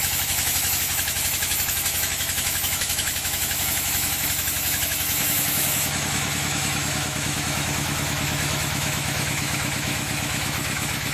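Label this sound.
band saw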